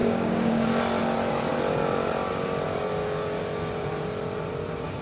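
Steady background drone of a running motor, easing off slightly near the end, with a constant high-pitched cricket chirring above it.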